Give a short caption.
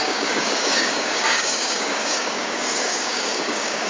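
Autorack freight cars rolling past with a steady rumble and rattle of wheels on rail.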